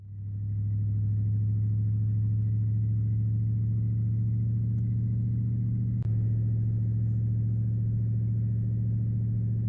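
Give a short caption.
Ford Crown Victoria's V8 engine droning steadily, heard inside the cabin while the car cruises at an even speed.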